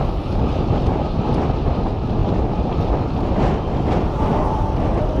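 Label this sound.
wind noise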